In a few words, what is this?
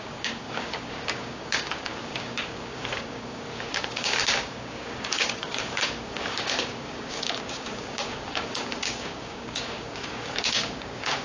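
paper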